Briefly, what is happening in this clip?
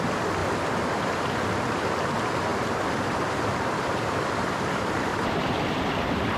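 Mountain creek water rushing steadily, a continuous even sound of flowing water.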